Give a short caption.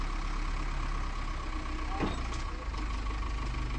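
Engine of a rough-terrain block forklift running steadily under load as the machine backs up to pull a stuck plow truck.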